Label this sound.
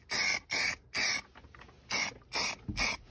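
spray paint can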